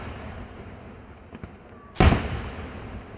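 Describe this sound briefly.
Aerial firework shells bursting.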